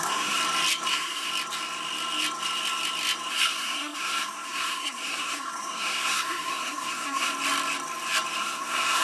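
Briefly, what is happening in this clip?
Wood lathe running with a steady whine while a turning tool cuts the base of a spinning wooden bowl, a dense scraping of wood being cut away.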